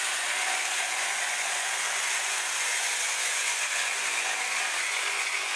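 Electric jigsaw cutting through a wooden board, its motor and blade running steadily.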